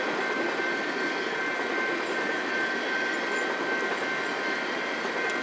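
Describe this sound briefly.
Coal hopper cars of a long freight train rolling steadily past over a grade crossing: a continuous rumble and rattle of wheels on rail.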